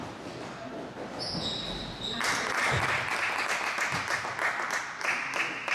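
Sneakers squeaking on a hardwood gym floor, then about two seconds in, spectators break into clapping and applause that lasts to the end. A basketball thumps on the floor now and then beneath it.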